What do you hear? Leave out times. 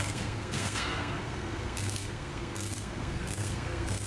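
Stick (arc) welding on a steel frame.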